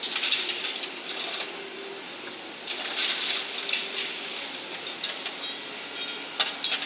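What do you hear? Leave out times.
Excavator working demolition rubble with a magnet-fitted concrete breaker attachment: repeated bursts of clattering and clinking as concrete chunks and scrap steel are crushed, sorted and dropped. The machine's engine drones steadily underneath.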